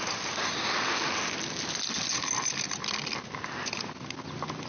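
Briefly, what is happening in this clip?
Crackling and rustling of dry grass and sand as a freshly caught fish is handled on the bank, unhooked and laid out for measuring, with small scattered ticks.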